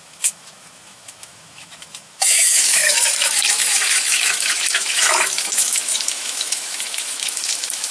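Burger patties sizzling and frying in a cast iron pan on a woodstove: a crackling hiss full of small pops. It starts suddenly about two and a half seconds in, after near silence broken by a single click.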